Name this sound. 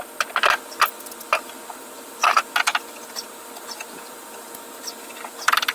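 handling noise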